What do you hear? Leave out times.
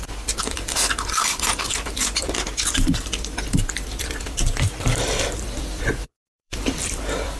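Close-miked eating sounds: chewing and crunching with many irregular crackles and wet smacks, along with fingers mixing rice and crisp fried strands on a steel plate.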